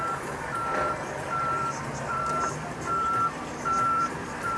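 A vehicle's reversing alarm beeping: one steady high beep repeated evenly about every 0.8 seconds, over a low engine rumble.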